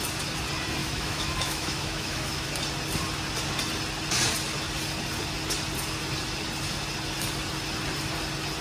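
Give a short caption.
Steady drone of a beverage packing line's machinery and conveyor, with a low hum and a few short sharp clicks and knocks.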